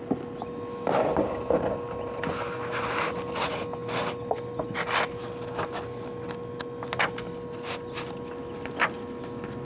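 Pages of an old TV Guide magazine being handled and turned: soft paper rustling with small clicks, busiest in the first half, over a steady electrical hum.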